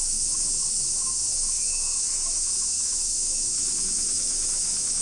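Steady high-pitched drone of a summer cicada chorus, holding level throughout.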